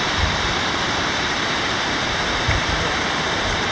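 Steady outdoor rushing noise over the canyon, with a few brief low bumps of wind on the microphone, about half a second in and again near three seconds.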